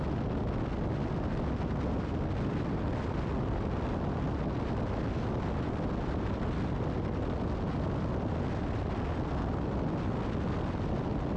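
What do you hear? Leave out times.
Steady wind rumble on the microphone mixed with tyre and road noise from a vehicle travelling at highway speed. The noise is deepest in the low end and does not change.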